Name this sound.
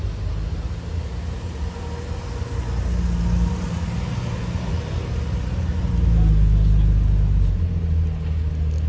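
car exhaust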